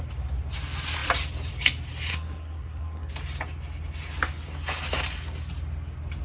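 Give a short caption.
Large paper poster pages of a softcover book being unfolded and turned by hand: irregular rustling, sliding and crinkling swishes of paper, over a low steady hum.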